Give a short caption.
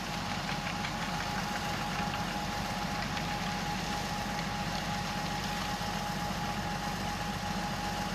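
John Deere tractor engines running under load while working a field.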